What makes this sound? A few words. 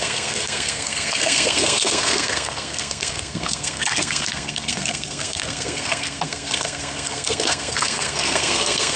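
sea waves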